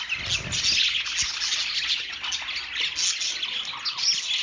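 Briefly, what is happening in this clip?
A flock of budgerigars chattering continuously, a dense overlapping mix of many short high chirps and squawks.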